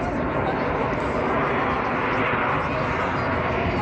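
Aermacchi MB-339 jet formation passing overhead: a loud, steady jet roar, with voices of onlookers underneath.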